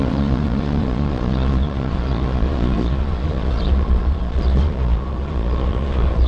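Freight cars (a covered hopper, then tank cars) rolling past close by: a steady rumble of steel wheels on rail with scattered light wheel clicks. Over the first couple of seconds the engine drone of the just-passed GE ES44AC diesel locomotive fades away.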